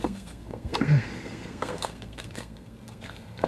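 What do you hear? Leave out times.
Foil trading-card pack wrappers crinkling and tearing as packs are opened by hand, with irregular sharp crackles and small clicks.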